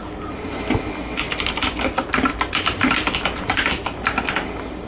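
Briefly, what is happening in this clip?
Typing on a computer keyboard.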